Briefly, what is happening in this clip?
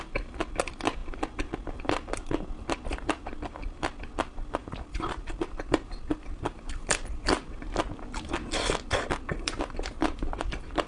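Close-miked biting and chewing of frozen ice cream bars, the crisp chocolate coating cracking and crunching in a dense run of small sharp clicks.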